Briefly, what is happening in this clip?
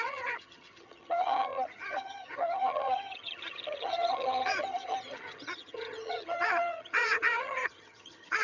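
A flock of long-tailed ducks calling: many overlapping nasal, yodelling calls, each note rising and falling.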